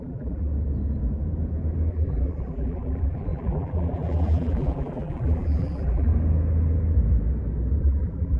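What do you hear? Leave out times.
A car engine running with road noise.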